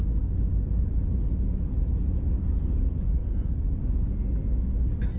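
Airbus A320neo cabin noise heard from a window seat while the airliner rolls on the runway after landing: a steady low rumble.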